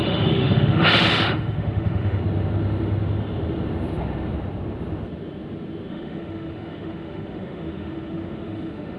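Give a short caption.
Hot oil bubbling and sizzling in a large iron kadai as food deep-fries, over a steady low rumble.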